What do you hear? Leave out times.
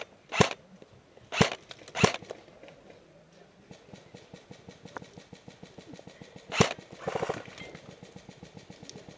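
Airsoft rifle firing single shots.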